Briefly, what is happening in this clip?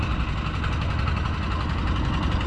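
Small boat under motor power running at speed: a steady engine drone mixed with rushing wind and water.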